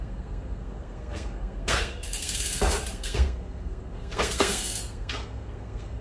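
Brompton folding bike's rear frame being swung under the bike and back out on its suspension block, several times: short metallic rattles and clacks from the chain, rear wheel and frame, with one dull thud about three seconds in.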